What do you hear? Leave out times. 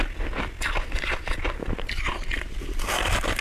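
Close-miked crunching of crushed ice: a metal spoon scraping and scooping the packed ice, and mouthfuls of it chewed with dense, crackling crunches.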